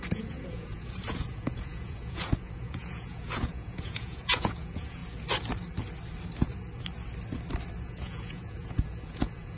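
Vinyl LP records in clear plastic sleeves being flipped through one by one: a sharp plastic slap or click about once a second as each album tips against the next, with light rustling of the sleeves. The loudest slap comes about halfway through, over a steady low hum.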